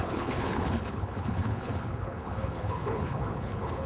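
Paws of a sighthound galloping on grass: a quick run of soft thuds in the first couple of seconds that thins out as the dog runs off.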